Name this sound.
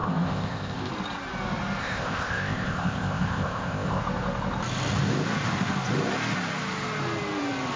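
car engine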